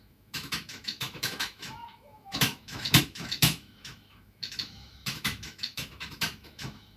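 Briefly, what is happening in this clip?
Rapid, irregular clacking of an arcade stick in play: a Crown 303 joystick lever and push buttons on a Qanba Obsidian fight stick, hit in quick flurries.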